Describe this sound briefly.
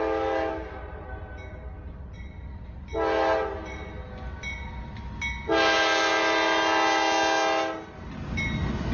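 Freight locomotive air horn sounding three chord blasts.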